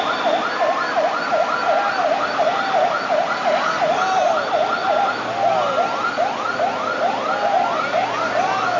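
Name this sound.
siren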